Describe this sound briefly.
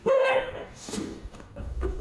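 A man's wordless vocal outburst.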